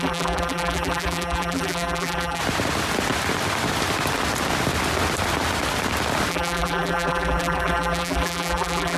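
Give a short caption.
Steady rainfall: a dense, even hiss of rain with many scattered sharp ticks of individual drops striking close by.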